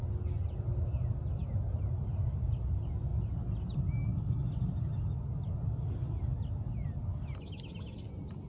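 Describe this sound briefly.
Open-air ambience.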